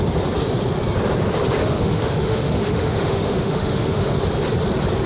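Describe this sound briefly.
Steady rush of wind over the microphone of a camera mounted on a hang glider in flight.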